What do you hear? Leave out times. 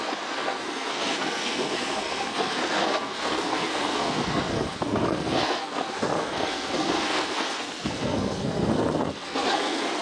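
Continuous hiss and scrape of snow under a moving rider on a groomed slope.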